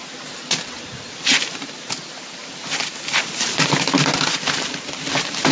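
A hen pecking at scrambled egg on newspaper spread over straw. Scattered sharp pecks and rustling of straw and paper come in a dense flurry about three and a half to four and a half seconds in, then one more burst near the end.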